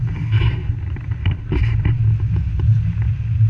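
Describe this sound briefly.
Strong wind buffeting the camera's microphone in a gusting low rumble, over the rush and splash of the bow wave along a heeled sailboat's hull.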